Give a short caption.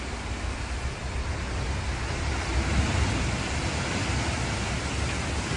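Storm waves breaking and washing over a seafront.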